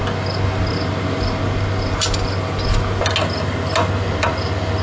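Steel wrenches clinking a few times on a hydraulic elbow fitting as its collar nut is tightened. Behind them a cricket chirps steadily, about two chirps a second.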